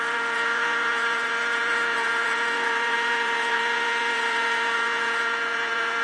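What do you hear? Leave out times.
Electric motor and propeller of a Multiplex EasyStar RC glider, heard from a camera mounted on the model.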